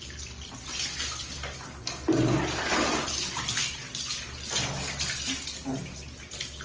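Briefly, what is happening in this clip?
Water scooped from a plastic tub with a plastic mug and poured over a wet shih tzu onto a tiled bathroom floor.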